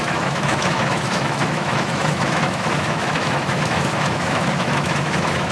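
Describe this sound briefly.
Heavy rain falling on a metal roof: a steady, dense hiss of rain dotted with countless sharp little ticks of drops hitting the metal.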